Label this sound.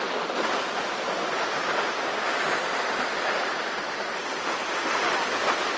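waterfall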